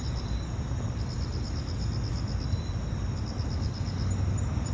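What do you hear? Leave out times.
Night-time insect chorus: crickets chirping steadily, with a regularly repeating pulsed trill over a continuous high ringing. A low steady rumble sits underneath.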